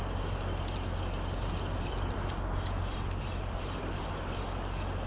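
Steady outdoor noise: wind rumbling on the microphone, with a hiss of open sea water over it and no distinct events.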